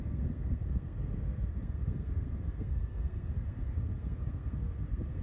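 Arctic King portable air conditioner running, a steady low rumble of fan and rushing air with a faint constant high tone over it.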